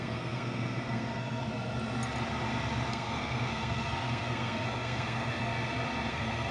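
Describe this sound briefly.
1980s Amana Air Command 90 condensing gas furnace running: a steady fan whir with a low hum, heard close to its louvered front panel.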